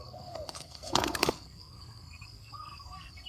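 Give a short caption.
Spotted doves cooing, short low phrases repeated over and over.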